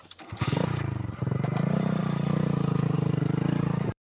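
Small commuter motorcycle carrying two riders revving up and pulling away about half a second in. Its engine note dips briefly about one and a half seconds in, then runs on steadily under load.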